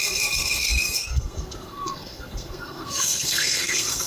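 Intermittent scraping and rubbing, loudest in the first second and again near the end, with a few low thuds. Between them a bird gives a run of short falling calls.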